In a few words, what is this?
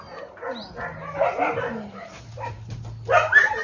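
puppy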